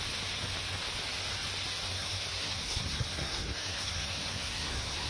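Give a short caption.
Heavy rain falling in a steady hiss, with traffic moving on the wet road under it as a low drone.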